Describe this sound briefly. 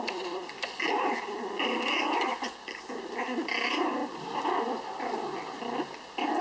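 Pomeranian puppies growling in play as they tug at toys, in short, irregular bursts that overlap.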